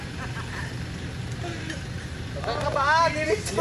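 4x4 pickup truck's engine running with a low, steady rumble as it crawls through deep mud ruts. People's voices call out in the last second or so, loudest at the end.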